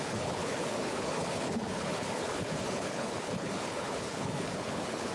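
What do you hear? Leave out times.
Karst spring welling up from underground into a shallow pool, its water gurgling and churning steadily.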